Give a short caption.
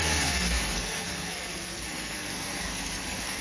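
Suzuki New Carry's rebuilt four-cylinder petrol engine revved repeatedly from idle.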